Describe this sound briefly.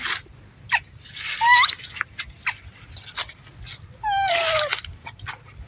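Baby macaques calling.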